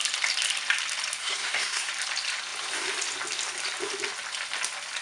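Two eggs frying in hot oil with garlic in a wok: a steady sizzle with fine crackling pops, easing off slightly toward the end.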